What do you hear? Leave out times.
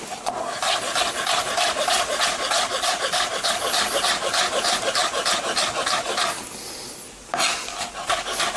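Chef's knife julienning raw potato slices on a plastic cutting board.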